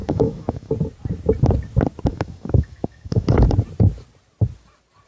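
Irregular low rumbling gusts of wind buffeting the microphone, dying away near the end.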